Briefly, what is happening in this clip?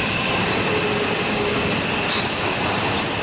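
Foundry floor machinery noise.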